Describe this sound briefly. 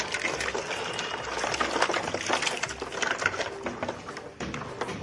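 Water splashing and sloshing in a plastic tub as hands push small plastic toy cars through it, with light clicks and knocks of the toys.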